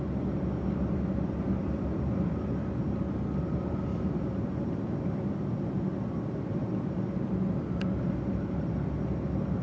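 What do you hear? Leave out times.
Freight train cars rolling past at low speed.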